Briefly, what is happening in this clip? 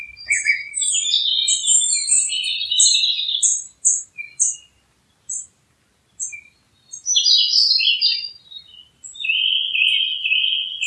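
Birds chirping and calling, many short high notes coming in runs with brief pauses between.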